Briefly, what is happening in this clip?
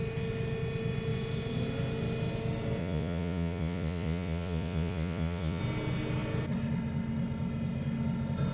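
Ship's machinery running with a steady low hum and several steady tones.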